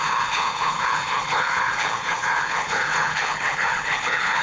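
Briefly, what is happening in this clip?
Model Br 39 steam locomotive.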